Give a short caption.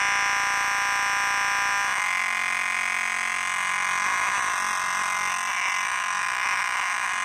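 Faraday 6226-HS mechanical vibrating fire alarm horn, a Harrington-rebranded horn strobe, sounding a continuous loud buzz. It is running off a battery, which the owner thinks keeps it from sounding as clean as usual.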